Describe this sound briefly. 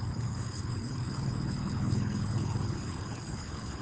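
Insects droning with one steady high-pitched tone, over a low rumble.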